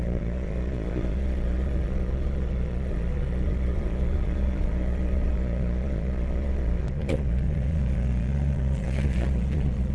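BMW E30's engine idling steadily, with a couple of brief knocks partway through.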